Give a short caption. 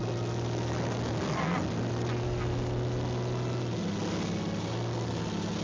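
Jeep Wrangler YJ engine droning steadily, heard from inside the cabin while it drives through floodwater, over a constant rushing noise of water and road.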